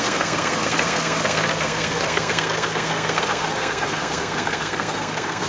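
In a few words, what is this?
bulldozer engine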